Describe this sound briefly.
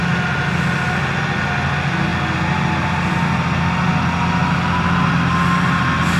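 New Holland T7.230 tractor's six-cylinder diesel engine running steadily under load while it pulls a loaded manure spreader, with a whine that glides up and down in pitch over the engine note.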